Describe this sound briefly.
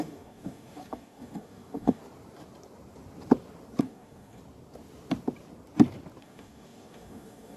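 Metal hive tool knocking and prying at the wooden frames of an open beehive: about a dozen sharp, irregular knocks and clicks.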